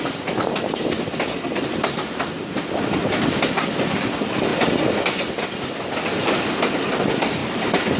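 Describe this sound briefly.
Passenger train coaches rolling on the track, heard from an open carriage door: a steady rumble with wheels clattering over rail joints and points as the train runs into a station.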